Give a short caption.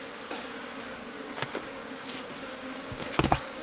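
Honeybees buzzing steadily in a low, many-toned drone.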